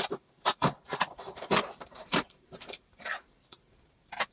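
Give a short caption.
Cardboard LEGO set box being opened.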